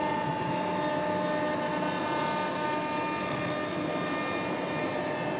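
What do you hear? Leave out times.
CNC router spindle running with a steady whine as its bit cuts a groove into a wooden board.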